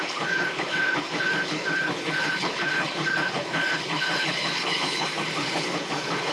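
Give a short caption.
Steam locomotive BB18¼ 1089, a 4-6-2 Pacific, working hard as it draws near and passes.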